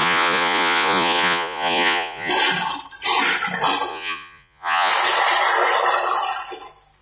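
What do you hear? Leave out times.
Kitchen tap water splashing onto clams in a plastic colander as hands scrub them, the shells clinking and rattling against each other.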